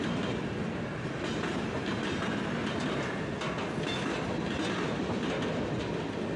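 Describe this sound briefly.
Freight train's cars rolling past: a steady, loud rumble of wheels on rail with repeated clicking as the wheels cross rail joints.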